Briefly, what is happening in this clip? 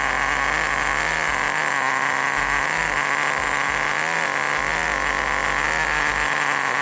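Small two-stroke nitro glow engine of an HSP 94122 RC car running on WD-40 in place of nitro fuel, holding a steady speed with a slight wavering in pitch.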